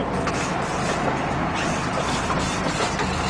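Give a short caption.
Sport-fishing boat's engine running steadily under a rush of wind and water.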